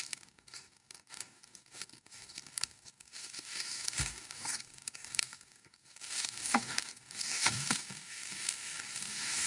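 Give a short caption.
Irregular crinkling and rustling handling noise with scattered clicks and a few dull thumps: the recording phone rubbing and knocking as it is carried.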